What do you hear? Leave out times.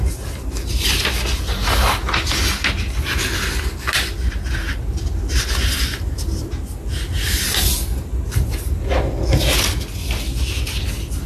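A sheet of paper being folded and creased by hand: irregular crinkling rustles with a few sharp snaps as folds are pressed, over a low steady hum.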